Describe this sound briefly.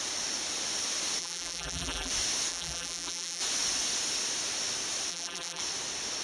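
Shallow river water running over a riffle, a steady rushing.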